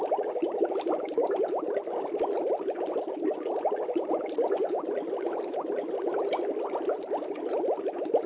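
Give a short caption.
Steady bubbling of water, a dense even stream of small bubbles and pops.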